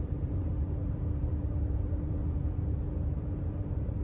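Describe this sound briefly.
Truck engine and road noise heard from inside the cab at cruising speed: a steady low rumble with an engine drone that rises slowly in pitch as the truck gains speed.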